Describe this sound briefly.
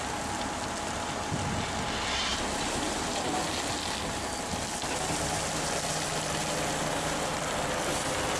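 Belt-conveyor dump trailer unloading soil and gravel off its rear belt: a steady machine hum from the running truck and conveyor drive.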